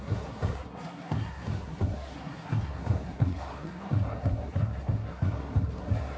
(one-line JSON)
{"title": "All. du 8 Mai, Dunkerque, France - Mardyck - Carnaval de Dunkerque", "date": "2020-02-15 14:30:00", "description": "Dans le cadre du Carnaval de Dunkerque - Bourg de Mardyck (Département du Nord)\nBande (défilée) de Mardyck", "latitude": "51.02", "longitude": "2.25", "altitude": "4", "timezone": "Europe/Paris"}